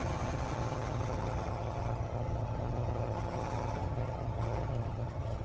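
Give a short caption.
Volvo VNL780 semi truck's diesel engine heard from inside the cab, running steadily with its pitch shifting a few times as the truck is driven slowly.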